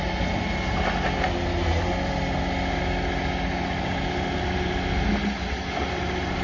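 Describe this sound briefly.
Diesel engines of hydraulic excavators running with a deep, steady hum.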